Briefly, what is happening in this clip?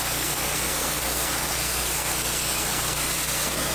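Pressure washer spraying a truck camper shell.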